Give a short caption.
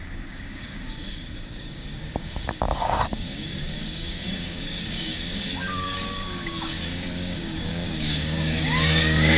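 A pack of small dirt bike engines revving unevenly.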